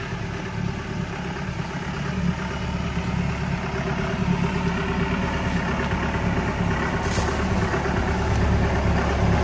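Mahindra 4x4 jeep's diesel engine running steadily at low revs, getting slightly louder toward the end.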